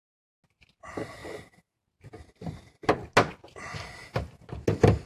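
Plastic clicks and knocks as a screwdriver pries the front bumper cover of a Toyota Sienna loose from the fender, with several sharp snaps in the second half as the clips let go.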